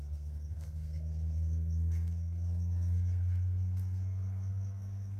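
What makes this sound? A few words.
insects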